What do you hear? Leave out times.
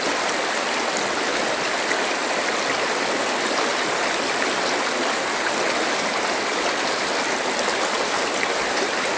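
Shallow stream running steadily over pebbles and stones, a continuous rushing, splashing flow of water.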